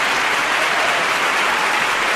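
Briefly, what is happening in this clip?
Large crowd applauding, a dense, steady wash of clapping.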